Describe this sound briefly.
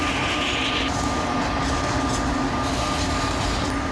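KZ8A electric locomotive hauling a freight train of boxcars and container wagons past at a steady speed.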